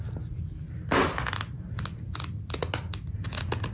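A paperback book handled and its pages flipped: a sharp snap about a second in, then a quick run of papery flicks as the pages are riffled through.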